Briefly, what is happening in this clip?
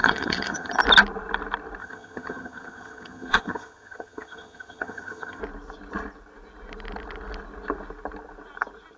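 Handling noise from a small handheld camera.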